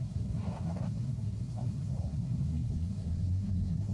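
Steady low rumble, like outdoor traffic or wind on the microphone, with faint distant voices about half a second in and again about two seconds in.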